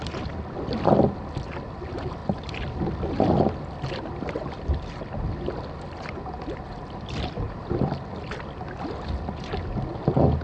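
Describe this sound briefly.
Kayak paddling on calm water: the paddle blades dip and pull.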